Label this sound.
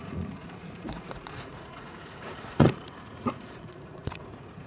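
model train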